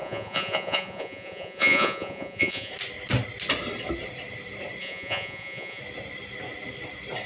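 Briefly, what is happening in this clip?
Chopsticks and a frying pan clinking against a ceramic bowl as pasta is served.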